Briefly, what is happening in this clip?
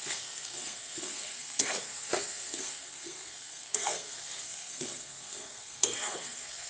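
Chopped vegetables and spices sizzling in oil in a wok, with a metal spoon stirring them and clicking and scraping against the pan.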